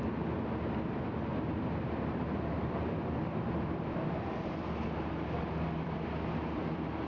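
Diesel-hauled passenger train standing at a station platform: a steady, loud mechanical rumble with a low hum.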